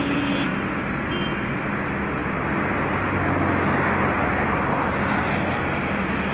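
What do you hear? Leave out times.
Steady road traffic noise: heavy trucks' engines running with tyre noise from passing vehicles on a highway.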